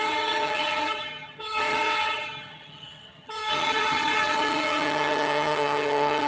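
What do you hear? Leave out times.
Diesel locomotive's air horn sounding loud warning blasts: a long blast, a short one.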